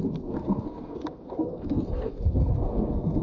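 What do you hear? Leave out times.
Muffled underwater sound picked up by a camera held below the surface: an irregular low rumble and gurgling of moving water, surging louder and softer, with a few short knocks.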